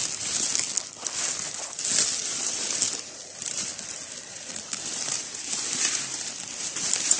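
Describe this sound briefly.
Plastic bag crinkling and leaves and stems brushing as someone moves and picks among plants, in uneven bursts of rustling.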